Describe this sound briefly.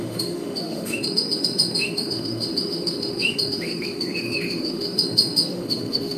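Canary chicks cheeping in the nest.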